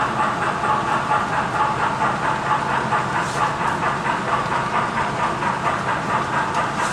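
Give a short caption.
Freight cars of a model train rolling steadily past on the layout's track, their wheels making a fast, even clicking over the rail joints over a steady low hum.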